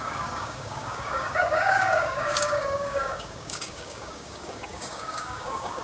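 A rooster crowing once, a single call of about two seconds starting about a second in, with a few sharp clicks around it.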